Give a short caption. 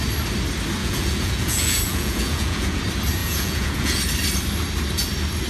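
Freight cars of a passing Norfolk Southern train rolling by at close range: a steady low rumble of steel wheels on rail, with scattered brief high squeals and clanks from the wheels and couplers.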